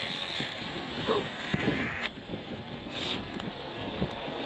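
Wind buffeting the action camera's microphone on a road bike riding through rain, mixed with the hiss of tyres on wet asphalt. It is a steady rush with a louder swell about two seconds in.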